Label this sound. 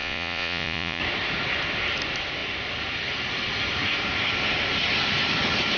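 jet airliner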